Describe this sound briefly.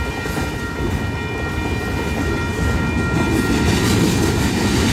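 Freight train rolling past close by.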